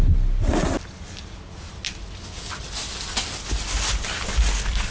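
A louder sound breaks off about a second in. After it come quiet rustling and scattered light knocks, footsteps on grass and things being handled near the van.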